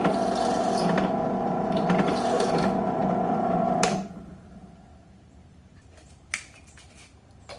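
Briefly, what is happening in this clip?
Delta benchtop drill press running at low speed, a 1/4-inch bit drilling out the bore of a small metal shaft coupling.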